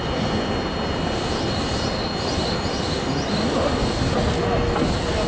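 Eizan Electric Railway 700-series electric railcar standing at the platform, its on-board equipment humming steadily under a thin high whine. Faint voices and a couple of knocks come in near the end.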